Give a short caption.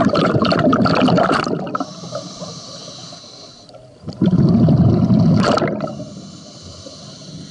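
Scuba diver breathing underwater through a regulator.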